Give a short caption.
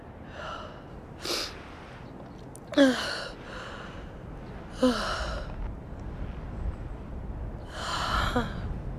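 Soft, breathy gasps and sighs, one after another, with a couple of short rising chirps between them.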